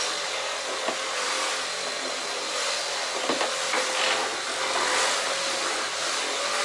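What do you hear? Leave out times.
Small handheld electric buffer running steadily with a slightly wavering whine, its pad rubbing over a semi truck's windshield to work in the first coat of a glass coating.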